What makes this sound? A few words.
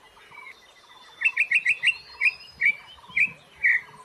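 songbird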